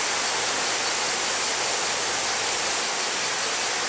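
Rushing river rapids: a steady, even roar of fast white water.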